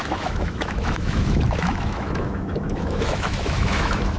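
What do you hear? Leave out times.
Wind buffeting the microphone and water sloshing against a kayak hull, with scattered splashes.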